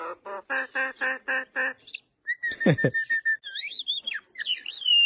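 Crested mynas calling: a quick run of about seven evenly spaced harsh call notes, then a held whistle cut across by a sharp downward-sliding note, then warbling whistled notes.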